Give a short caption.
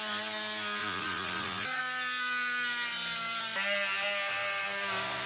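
Dremel rotary tool with a cut-off wheel cutting through a plastic car grille.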